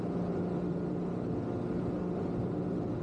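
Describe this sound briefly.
Twin Yamaha 250 outboard motors of a Kingfisher 3025 GFX boat running steadily under way: a constant engine drone with a steady hum of several held tones.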